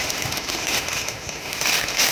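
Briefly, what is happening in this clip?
Clear plastic packets of fishing split rings crinkling and rustling as they are handled and shuffled in a cardboard box, with scattered light clicks.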